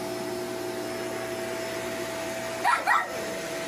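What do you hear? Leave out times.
Upright vacuum cleaner running steadily on carpet, its motor holding a constant whine.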